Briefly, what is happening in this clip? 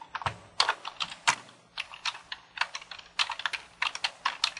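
Typing on a computer keyboard: quick, uneven clusters of key clicks with short pauses between them.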